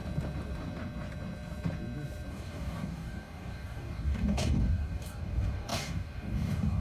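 Onboard running noise in a JR West 221 series motor car with the air conditioning off: a steady low rumble of wheels and running gear with a few faint steady tones, and sharp knocks about four and a half and five and a half seconds in.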